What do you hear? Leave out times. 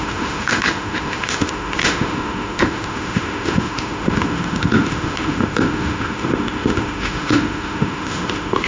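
Jack Russell terrier gnawing a hard chew stick: irregular sharp cracks and crunches, with quiet gaps between bites.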